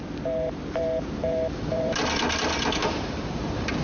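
Payphone handset tone after the call is cut off: five short two-tone beeps, about two a second. Then a second of rapid clattering clicks from the payphone's hook being worked, with more starting near the end.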